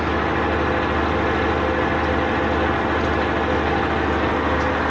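A fishing boat's inboard diesel engine running steadily: a constant low drone with an even hum.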